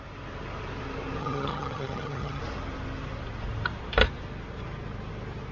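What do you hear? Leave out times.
Small clicks and rustles of car wiring and plastic dashboard trim being handled.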